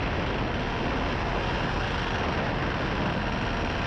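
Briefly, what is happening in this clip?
Paramotor engine and propeller running steadily in flight, holding an even level throughout.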